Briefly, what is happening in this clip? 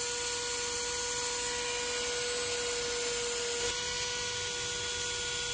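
A 12-volt handheld car vacuum cleaner powered from the cigarette-lighter socket.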